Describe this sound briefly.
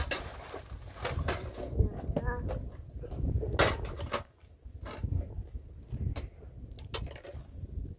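Irregular knocks and clatter of household things being handled and set down, over a steady low rumble.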